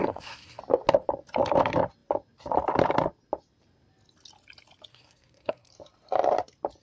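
Small steel brush scrubbing caked-on dirt off the wet plastic pulsator of a top-load washing machine, with water splashing and dripping. There are bursts of strokes in the first half, then sparser, quieter sounds with one more burst about six seconds in.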